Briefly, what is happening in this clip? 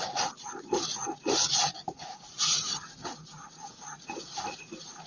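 Pestle grinding and scraping powdered noshadar (ammonium chloride) with mercury in a mortar: irregular grating strokes with a few louder scrapes and knocks.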